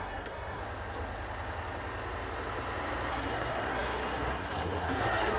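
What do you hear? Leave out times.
Tatra dump truck's diesel engine running as the truck drives by, with a deep pulsing throb.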